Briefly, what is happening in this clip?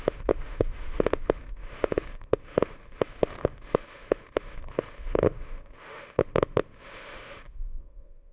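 Star mine fireworks barrage.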